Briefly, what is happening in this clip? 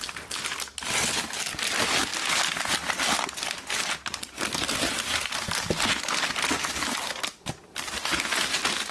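Crumpled packing paper rustling and crinkling as hands pull it aside in a cardboard box, nearly continuous with a few short pauses; really noisy.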